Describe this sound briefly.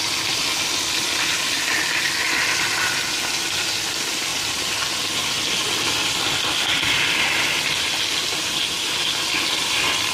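Chicken thighs frying in oil in a cast-iron skillet.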